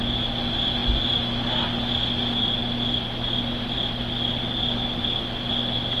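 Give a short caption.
Night-time insect chorus, a steady high-pitched trill that pulses slightly and never lets up, over a steady low hum.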